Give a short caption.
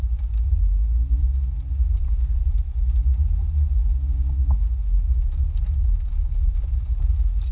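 Jeep engine running at low speed on an off-road trail, heard from inside the cab: a steady low rumble with the engine note rising and falling a few times, and a few light knocks.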